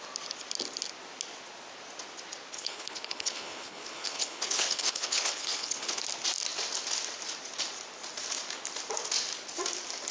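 Young puppies scrambling about on sheets of newspaper, the paper crinkling and rustling under their paws in irregular patters, busier from about four seconds in.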